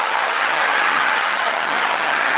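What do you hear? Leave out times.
A group of road bikes passing close by: a steady hiss of tyres on tarmac and whirring spoked wheels.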